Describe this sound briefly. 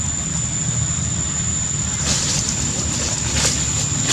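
Outdoor ambience.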